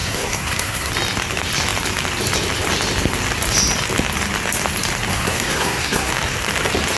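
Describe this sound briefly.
Steady rain falling, with scattered sharp ticks of drops striking surfaces.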